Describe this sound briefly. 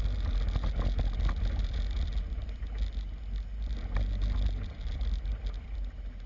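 ATV engine running under way, mostly a low rumble.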